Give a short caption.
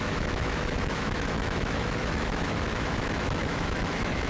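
Subaru Impreza WRX's turbocharged flat-four at speed on a circuit, mostly buried under a loud, steady rush of wind and road noise.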